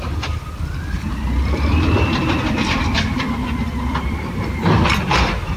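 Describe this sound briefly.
Peterbilt 320 garbage truck's engine revving up and slowly settling back, a whine rising and falling with it over the steady rumble.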